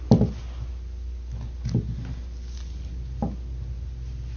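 Plastic toy animal figures set down on a cloth-covered table: three soft knocks about a second and a half apart, over a steady low hum.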